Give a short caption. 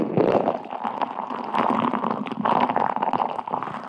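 A clear plastic sphere full of small white beads turned and tilted close to the microphone: repeated swooshing rushes as the beads slide through it, each sinking in pitch, with small clicks of long acrylic nails on the shell.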